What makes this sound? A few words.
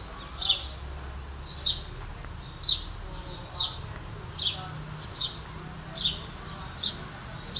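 bird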